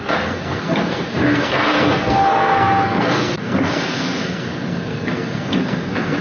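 Automatic rotary pouch filling and sealing machine running: repeated air hisses and mechanical clacks as it fills and seals pouches of marinated meat, with a short steady tone about two and a half seconds in.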